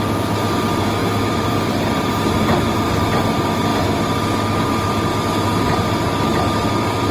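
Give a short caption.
Engine running at a steady speed: an unchanging hum with a constant high whine over it.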